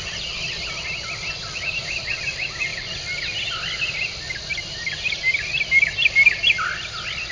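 Forest ambience: many small birds chirping in quick, overlapping calls over a steady insect hiss, a little busier and louder about five and a half to six and a half seconds in.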